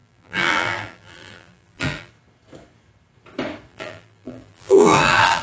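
A man breathing out hard with each rep of barbell preacher curls, with one loud, strained exhale about four and a half seconds in. Just before the end a loaded curl bar lands with a metal clank and the plates ring briefly.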